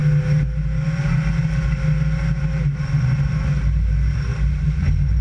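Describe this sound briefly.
Off-road vehicle engine running while driving over a muddy dirt track, with heavy low rumble of wind and road noise on the microphone; the engine pitch wavers up and down with the throttle.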